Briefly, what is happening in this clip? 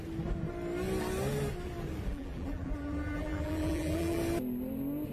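Turbocharged Toyota 2JZ inline-six in a tuned Supra accelerating hard, heard from inside the car: the engine note climbs and drops at several gear changes.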